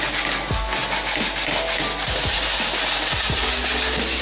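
Sandpaper on a hand sanding block rubbed quickly back and forth along the edge of a cured fiberglass panel, a fast, even rhythm of scratchy strokes.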